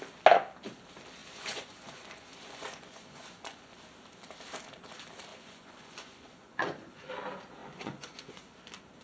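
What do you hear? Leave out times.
Handling noise as a diamond painting canvas is rolled up and put into a storage tube: rustling and rubbing swishes with a few sharp knocks.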